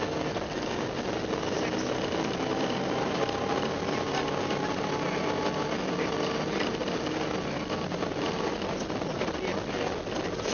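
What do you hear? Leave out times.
Rally car engine heard from inside the cabin, driven hard on a snowy gravel stage: the revs climb and drop back at each gear change several times, over steady tyre and road noise.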